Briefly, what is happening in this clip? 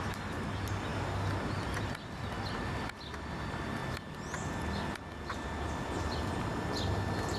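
Waterside ambience: small birds chirping over and over in short high calls, over a steady low hum. About six sharp clicks stand out, scattered through it.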